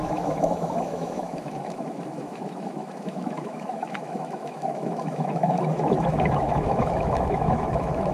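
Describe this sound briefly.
Underwater sound of a scuba diver's breathing through a regulator: a steady rushing of water.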